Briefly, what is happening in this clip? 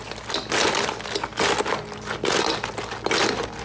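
Sauce-covered fried chicken wings being tossed by shaking a large bowl.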